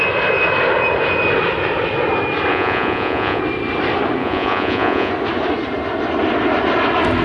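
Twin-engine jet airliner passing low overhead with its gear down on approach: a steady rush of engine noise with a thin high fan whine that slowly falls in pitch as it goes by. About half a second before the end the sound cuts abruptly to a deeper, steadier engine drone.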